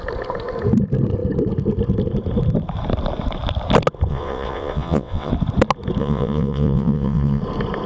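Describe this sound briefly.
Muffled underwater rumble and gurgling of water heard through a diving camera's housing.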